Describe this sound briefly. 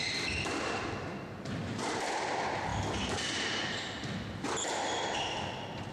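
Squash rally on a glass-backed court.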